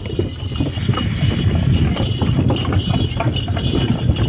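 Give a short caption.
Camel-drawn wooden cart rolling along a dirt track, its boards, shafts and harness chain rattling and knocking in a dense, irregular clatter, with the camel's footfalls.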